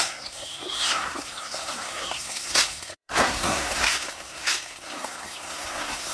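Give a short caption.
Water splashing and trickling, with several short splashy knocks.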